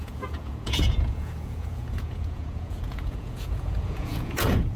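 A 1969 Chevrolet Camaro's door: a clunk about a second in, then the door slammed shut near the end, the louder of the two, over a low steady rumble.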